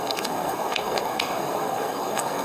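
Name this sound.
vape mod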